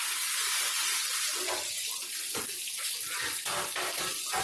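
Chicken pieces deep-frying in a skillet of hot oil: a steady sizzling hiss that, about one and a half seconds in, thins into scattered pops and crackles.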